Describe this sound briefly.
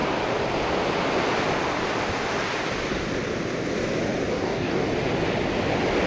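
Ocean surf breaking and washing up a shingle beach: a steady rush of waves that swells and eases gently as the sets come in.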